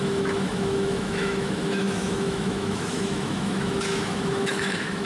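Woodworking finger joint line running: a steady machine hum with a pulsing tone, and several sharp knocks and clacks, the loudest about four seconds in.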